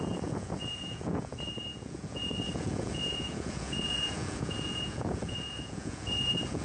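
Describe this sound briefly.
Takeuchi TB290 compact excavator's diesel engine running with occasional knocks as the machine works.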